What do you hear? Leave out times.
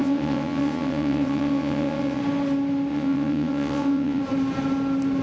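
Train running at speed, heard at the coupling of a Class 112.1 electric locomotive.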